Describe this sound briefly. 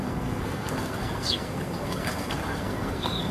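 Steady low motor hum with water and wind noise, as aboard or beside a small motorboat on a lake. A few faint, short high chirps come and go.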